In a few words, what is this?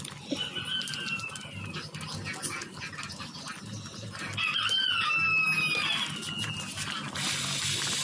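rooster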